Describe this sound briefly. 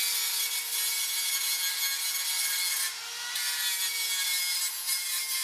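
Electric angle grinder grinding down the weld beads on a threshing machine's sheet-steel cover, a steady motor whine under a harsh grinding hiss.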